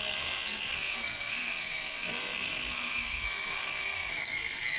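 A high-pitched whine, steady but slowly sinking in pitch, that jumps sharply higher near the end.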